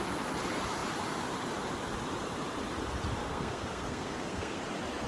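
Steady rush of water from a shallow rocky stream spilling over small rapids.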